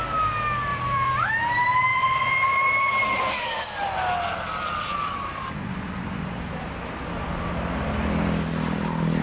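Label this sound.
bus horn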